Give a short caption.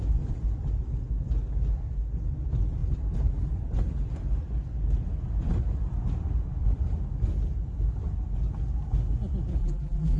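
Road noise inside a moving car.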